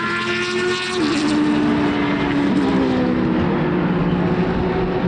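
Judd-engined Brun C91 Group C prototype and a touring car racing past and pulling away, their engines at high revs. The engine note drops in steps about one and a half seconds in and again a second later as the cars shift down for the corner.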